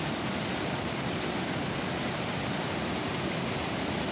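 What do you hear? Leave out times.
Water overflowing a dam and pouring over the spillway in a steady, unbroken rush.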